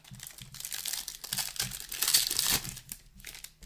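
Foil wrapper of a hockey card pack crinkling and tearing as it is opened and the cards are pulled out, loudest a little past the middle.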